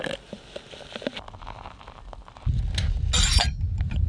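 Hot water pouring from a kettle into a stainless steel French press, the pour stopping about half a second in. Then it is fairly quiet until a low rumble of handling sets in, with a short metallic clink and rattle near the end as the press lid goes on.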